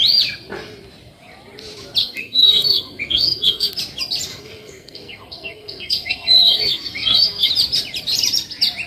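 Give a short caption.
Birds chirping and singing in quick, repeated high phrases, with short lulls between them.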